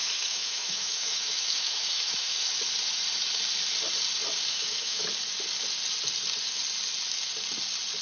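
Hamburg steaks simmering in a ketchup sauce in a frying pan, giving a steady sizzling hiss, with a few soft scrapes of a wooden spatula moving them about midway.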